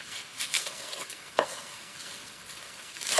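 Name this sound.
fodder preparation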